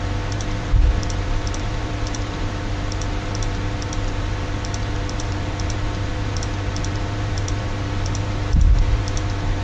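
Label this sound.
computer clicks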